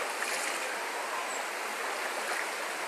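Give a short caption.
Shallow rocky stream rushing over stones, a steady, even water noise.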